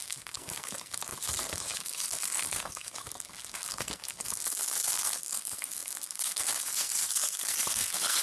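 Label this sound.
plastic wrap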